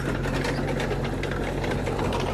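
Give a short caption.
Mitsubishi BD2 small crawler dozer's diesel engine running steadily under load, with brush and dry grass crackling under the blade and tracks and scattered sharp snaps.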